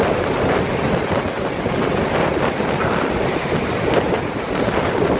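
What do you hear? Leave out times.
Wind buffeting the microphone over the steady wash of breaking surf, a continuous rushing noise that wavers in level.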